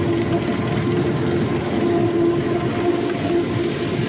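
Krone BigX 780 self-propelled forage harvester running under load while chopping maize: a steady, loud mechanical drone with a steady humming note over it.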